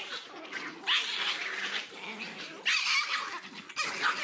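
Chihuahua growling in several short, harsh bursts, one about every second and a half, over a chew bone.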